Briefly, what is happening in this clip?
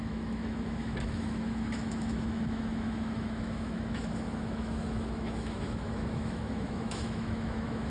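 Fire engine's diesel engine running steadily with a constant drone.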